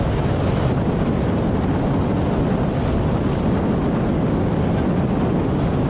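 Open fishing boat running at speed: a steady rush of wind on the microphone mixed with the outboard motor and water along the hull.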